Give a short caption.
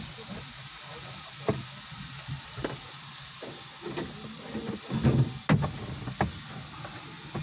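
Scattered clicks and knocks of hand tools and trim parts being worked on a car during dashboard removal, over a faint low hum.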